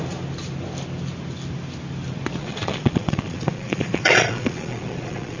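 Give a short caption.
Steel slotted spoon scraping and tapping against a steel plate while spreading thick besan mixture.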